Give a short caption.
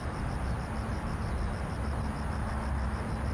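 Riverside dawn ambience: a steady low rumble under a high, evenly pulsing insect trill.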